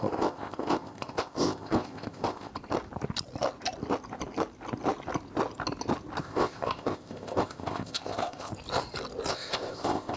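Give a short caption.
Close-miked eating of spicy ramen and napa cabbage kimchi: rapid crunching and chewing clicks.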